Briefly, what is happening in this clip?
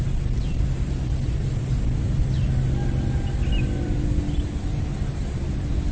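Outdoor ambience: a steady low rumble with a few short, high bird chirps scattered through it.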